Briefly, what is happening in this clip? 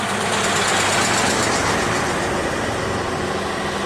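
Diesel engines of vintage half-cab single-deck buses running as the buses drive past one after another.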